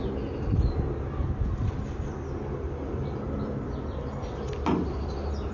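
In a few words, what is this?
birds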